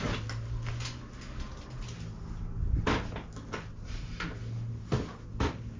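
Scattered knocks and clicks of hands and tools working on a dirt bike, the sharpest about halfway through and several more near the end, over a low steady hum.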